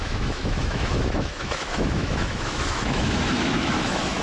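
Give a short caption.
Wind buffeting a moving camera's microphone on a ski run, mixed with the hiss and scrape of a snowboard sliding over packed snow.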